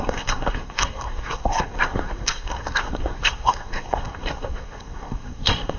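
Close-miked chewing: a man eating cooked cucumber stuffed with minced pork, with soft, wet mouth clicks and smacks at an uneven pace. A sharper click comes about five and a half seconds in.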